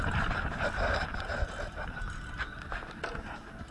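Large spinning reel being cranked while a fish is reeled in, a steady mechanical whirr that is loudest in the first second or so, with a couple of sharp clicks later.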